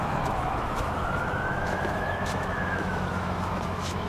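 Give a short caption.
A siren wailing.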